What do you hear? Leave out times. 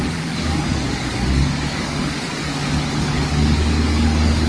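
Fast floodwater rushing in a steady torrent, with a motor vehicle's engine running steadily close by.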